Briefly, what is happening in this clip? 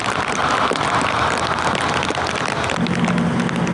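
Rain falling on wet pavement, a dense spatter of close drops hitting. A low steady hum runs underneath.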